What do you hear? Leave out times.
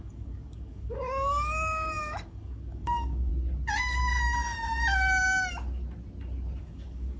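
Domestic cat meowing again and again.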